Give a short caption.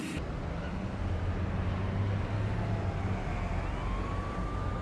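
City street traffic with an emergency-vehicle siren over a low engine rumble.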